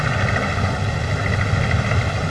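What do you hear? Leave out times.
Steady low rumble and hiss of an old optical film soundtrack.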